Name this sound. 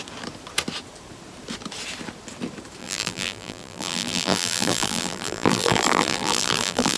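paper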